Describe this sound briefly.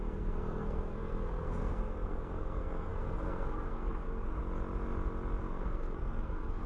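Motorcycle engine running while under way.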